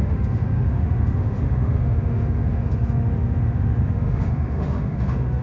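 Steady low rumble of a moving vehicle, with a few faint light ticks over it.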